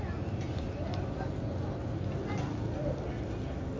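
A steady low rumble under a large wok of frying oyster omelette, with a few faint clicks and scrapes of a metal spatula turning the pieces.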